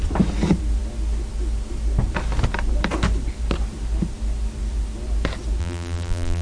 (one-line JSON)
{"title": "Jamieson & Smith, Shetland Islands, UK - Ella making up shade cards", "date": "2013-08-06 15:48:00", "description": "This is the sound of Ella assembling shade cards for prospective buyers of Shetland wool. Jamieson & Smith stock an amazing number of different shades, and distant buyers need to be able to see tiny samples of all of these. What you can hear is Ella taking balls of the different shades out of a plastic storage bag, cutting small lengths of them, and then tying them onto pieces of card with the shade numbers corresponding to the shades written on them. The sound in Jamieson & Smith is lovely; a mellow, woody tone, with the softness of a place that is stacked floor to ceiling with amazing knitted things and objects comprised of wool.", "latitude": "60.16", "longitude": "-1.16", "altitude": "1", "timezone": "Europe/London"}